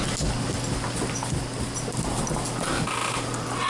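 A few scattered light clicks and taps of a saluki's claws on a wooden floor over a faint steady hum, with a brief soft sound about three seconds in.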